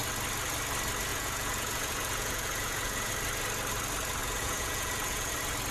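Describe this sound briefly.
Hyundai Avante's 1.6-litre LPG DOHC four-cylinder engine idling steadily, heard from over the open engine bay, with a faint high whine.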